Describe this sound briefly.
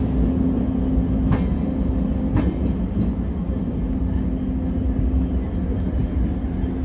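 Indian Railways passenger coaches rolling past on departure: a steady rumble with irregular clicks as the wheels cross rail joints.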